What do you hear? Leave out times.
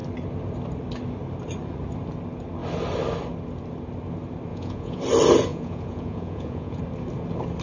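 A person slurping spaghetti bolognese, several short slurps as noodle strands are sucked in, with quieter chewing between them.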